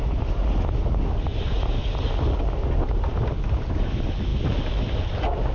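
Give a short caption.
Wind buffeting the microphone of a camera mounted on a racing cyclocross bike, with a steady low rumble and frequent short knocks and rattles from the bike over rough ground.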